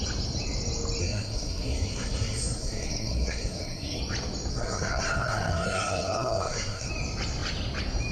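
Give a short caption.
Rural morning ambience: a steady high insect drone and small birds chirping throughout.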